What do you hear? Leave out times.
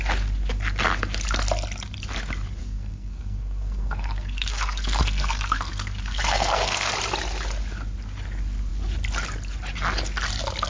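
Water-soaked, soapy sponges squeezed and wrung by rubber-gloved hands in a tub of sudsy water.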